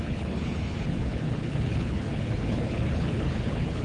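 Mercedes-Benz Citaro O530G articulated bus under way, heard from inside the cabin: a steady low rumble of the diesel engine and road noise.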